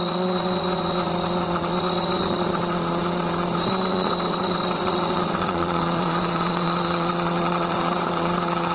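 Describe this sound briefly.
DJI F450 quadcopter's motors and propellers whining steadily in flight, heard up close from the camera on the frame.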